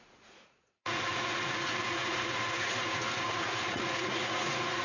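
Power hammer's electric motor running with a steady hum, starting abruptly after about a second of near silence. A single light tick is heard near the middle.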